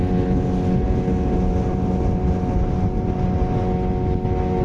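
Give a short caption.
A small motorboat's engine running at a steady cruising speed under way.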